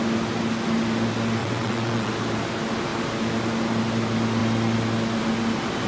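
R46 subway train standing at the platform with its air conditioning and onboard equipment running: a steady rushing noise under a low hum that fades in and out every couple of seconds.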